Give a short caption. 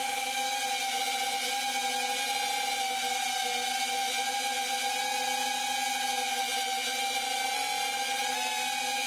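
FPV quadcopter's motors and propellers whining steadily, recorded on board, the pitch wavering slightly with throttle.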